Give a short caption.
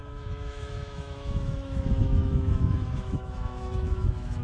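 Radio-controlled model airplane's engine and propeller droning overhead.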